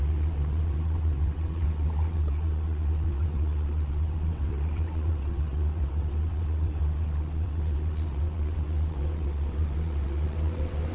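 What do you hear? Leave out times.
Steady low rumble of a yacht's engines running slowly as it manoeuvres in to dock.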